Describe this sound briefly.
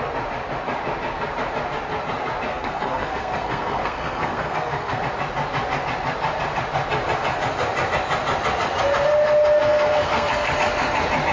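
Steam locomotive approaching and growing steadily louder, with a rapid rhythmic beat.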